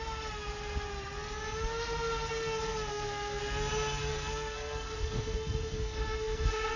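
Z-2 RC bicopter's two electric motors and rotors hovering: a steady whine whose pitch wavers slightly. A low rumble of wind on the microphone builds over the last few seconds.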